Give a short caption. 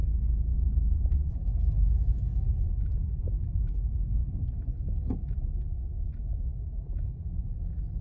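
Car running at low speed, heard from inside the cabin.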